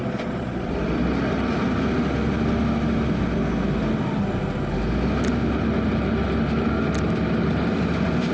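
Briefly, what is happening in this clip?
Kato mobile crane's diesel engine running while the crane hoists jumbo bags of palm kernel.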